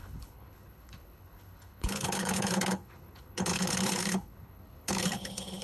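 Starter motor of an old Dodge D300 military truck, spun in three short bursts of just under a second each, a steady buzzing whine with a clunk as the first one engages. The engine does not fire; the truck has just had a battery fitted after standing for about twenty years.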